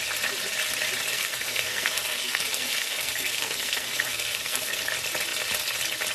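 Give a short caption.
Tuna pieces frying in hot oil in a wok.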